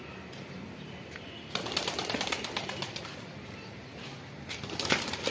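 Pigeons' wings flapping in take-off: a run of rapid wing beats about one and a half seconds in lasting over a second, and a shorter, louder run near the end.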